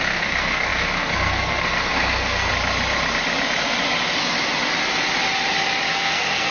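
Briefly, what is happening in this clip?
Sawmill band saw rig running steadily, driven through a set of V-belts, a continuous mechanical drone.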